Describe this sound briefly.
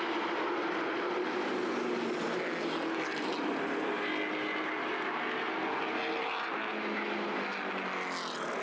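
A pack of pickup-bodied race trucks running at racing speed on a paved oval, engines rising and falling in pitch as they come off and into the turns. Trucks pass close by several times, each with a quick sweep in pitch.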